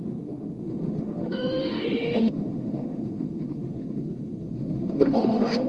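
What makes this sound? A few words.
spirit box app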